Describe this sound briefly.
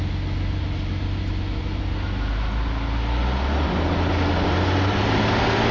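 Van's RV-10's piston engine and propeller droning at full power during the climb-out just after takeoff, heard through the cockpit intercom.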